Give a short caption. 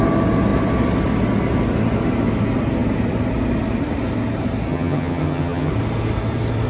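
Case IH 2388 Axial Flow combine harvester running under load while harvesting barley, its six-cylinder turbocharged Cummins engine and threshing drives making a steady, loud mechanical drone.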